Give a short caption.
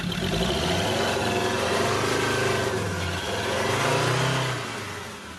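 Ford Ranger 3.2 five-cylinder diesel engine running with the hood open, first steady.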